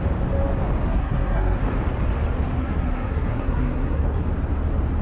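City street ambience: steady traffic noise with indistinct voices of passers-by.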